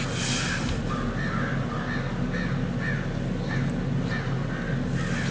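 A bird calling over and over in a steady series of short notes, about three a second, over a steady low hum.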